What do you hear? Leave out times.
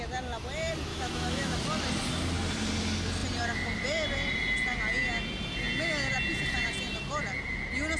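A woman talking in the street over traffic noise.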